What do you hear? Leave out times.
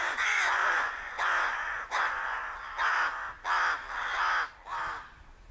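A flock of rooks cawing, many harsh calls overlapping almost without pause.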